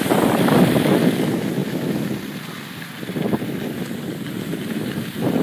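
Wind buffeting the microphone over the rushing scrape of a rider sliding across snow. It eases about halfway through and swells again near the end.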